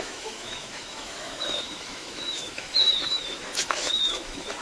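A small bird chirping repeatedly in the background, short high chirps coming in quick runs through the middle of the stretch, with a few faint clicks.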